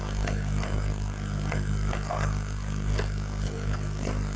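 Computer keyboard being typed on: about ten light, irregular key clicks as a password is entered, over a steady low electrical hum.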